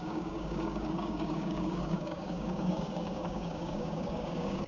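Water running from an outside tap into a plastic watering can: a steady rush with a low hum from the filling can. It cuts off abruptly near the end as the flow stops.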